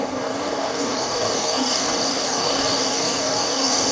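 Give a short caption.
A few light clicks as locking pliers are handled.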